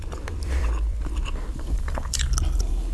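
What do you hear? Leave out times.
Close-miked chewing of roasted chicken and fettuccine Alfredo: wet mouth clicks and smacks, many small ones throughout.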